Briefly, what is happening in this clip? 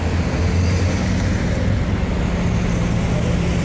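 Road traffic: vehicle engines running steadily.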